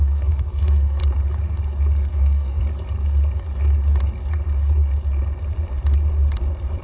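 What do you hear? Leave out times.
Loud, steady wind rumble on a mountain bike's handlebar-mounted camera as it rides a dirt trail, with scattered small clicks and rattles from the bike over the ground.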